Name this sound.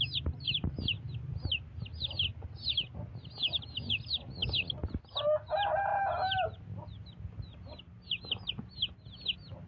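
chicks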